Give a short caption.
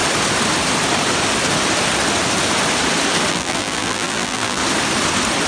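Mingo Falls waterfall pouring.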